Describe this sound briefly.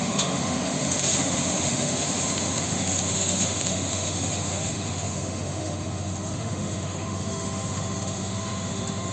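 Diesel farm tractor engine running steadily under load, growing gradually fainter as the tractor moves away.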